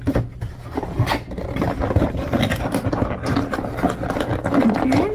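A subscription box's contents and packing being handled and pulled out: an irregular run of small crinkles, clicks and scrapes.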